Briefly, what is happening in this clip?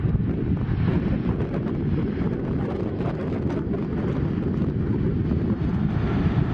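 Twin Pratt & Whitney PW2040 turbofans of a Boeing 757-232 on landing approach, passing low overhead: steady loud jet noise.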